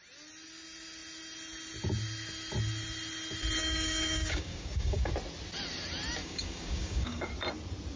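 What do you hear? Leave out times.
Cordless drill spinning a bushing on a threaded rod while a flat file is held against it, a makeshift lathe filing the bushing down to size.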